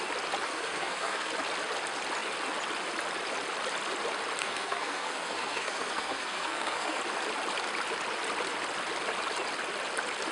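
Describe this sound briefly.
River water rushing steadily over a shallow, stony riffle.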